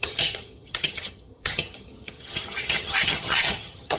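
A utensil knocking and scraping against a pot while mashing and stirring thick mashed potatoes: a series of irregular sharp knocks, coming thicker about three seconds in.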